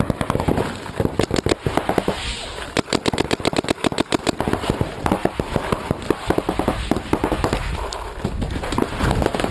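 Paintball markers firing fast strings of sharp shots, several a second, for the whole stretch. The sound cuts off abruptly near the end.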